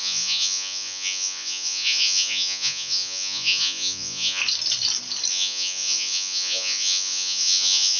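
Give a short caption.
Tortang dilis, small anchovies bound in an egg and cornstarch batter, frying in shallow hot oil in a wok. It makes a steady, dense sizzle with fine crackles throughout.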